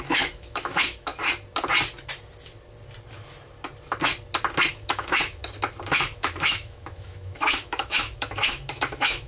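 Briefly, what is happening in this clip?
Wooden skewed rebate plane cutting a rebate in a hardwood block, each stroke a short hiss as the iron takes a shaving.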